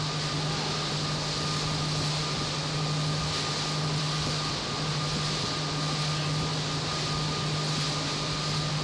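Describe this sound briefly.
Motorboat engine running at a steady cruising speed, a constant low hum with a thin steady whine above it, over a continuous rush of wind and water.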